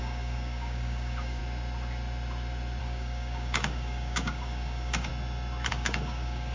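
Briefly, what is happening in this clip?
Steady hum of a running IBM AT computer, with a few scattered keyboard key presses.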